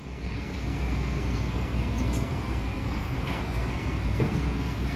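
Steady low rumble of vehicles running, with no single event standing out.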